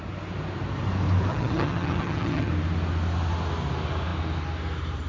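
A motor vehicle's engine passing by: a steady low engine hum that swells about one and a half seconds in, then fades away near the end.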